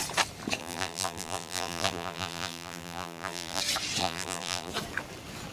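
Close-miked chewing of luchi and chicken curry: many small wet mouth clicks and smacks, with a short hiss about three and a half seconds in.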